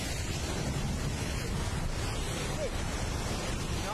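Landslide of mud and rock pouring down a steep slope: a loud, steady rushing noise, with a brief human call near the end.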